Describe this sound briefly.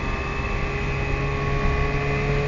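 Boat engine running steadily, with a low hum under several steady tones, one of which creeps up slightly in pitch.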